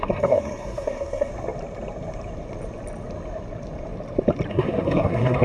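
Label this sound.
scuba regulator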